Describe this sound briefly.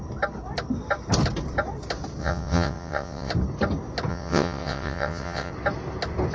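Steady low engine rumble of a stationary lorry heard from the cab.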